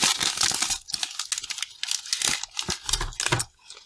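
Plastic wrapper of a Quest Peanut Butter Cups pack being torn open and crinkled by hand, in quick irregular crackles, with a dull bump about three seconds in. The crinkling stops about three and a half seconds in.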